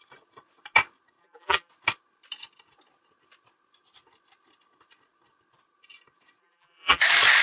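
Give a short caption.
Cordless screwdriver driving bolts into an aluminium frame plate in short runs.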